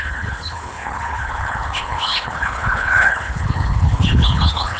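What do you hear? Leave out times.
Small birds chirping.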